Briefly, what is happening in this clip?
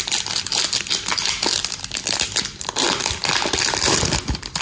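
Foil wrapper of an Upper Deck MVP Hockey card pack being torn open and crinkled as the cards are slid out.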